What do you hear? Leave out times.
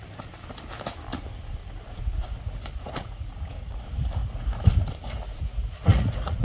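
A horse's hooves clopping.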